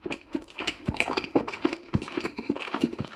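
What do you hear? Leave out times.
Close-miked chewing of a mouthful of spicy cheese fire noodles.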